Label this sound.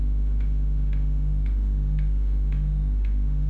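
ticking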